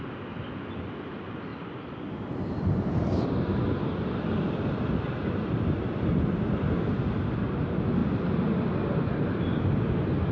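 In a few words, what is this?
wind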